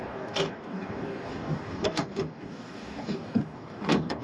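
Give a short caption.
A truck running steadily.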